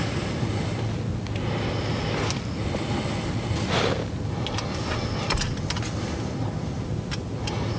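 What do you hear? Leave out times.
Steady low vehicle rumble, with irregular rustles and soft knocks over it.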